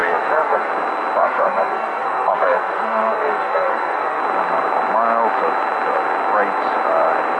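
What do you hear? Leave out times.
Aircraft VHF com radio transmissions heard through the intercom: two long stretches of thin, narrow-band radio voice, each switching on and cutting off abruptly, with a short blip between them and near silence in the gaps.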